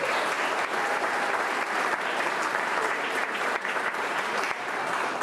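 Audience applause, loud and steady, fading out near the end.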